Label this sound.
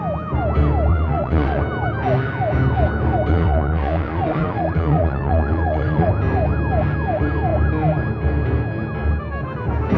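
police siren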